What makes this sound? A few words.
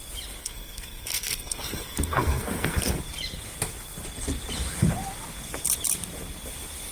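camera shutter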